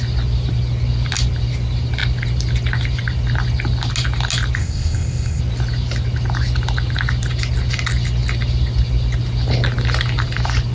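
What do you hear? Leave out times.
A cat eating dry kibble from a ceramic dish: faint, irregular crunching and clicking as it chews.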